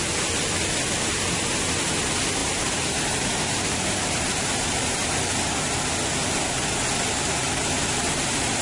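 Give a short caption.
Waterfall pouring into a rock pool: a steady, unbroken rush of falling water.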